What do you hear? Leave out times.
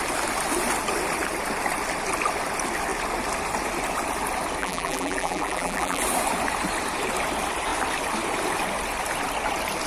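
Shallow, fast-flowing river rushing steadily over its stony bed.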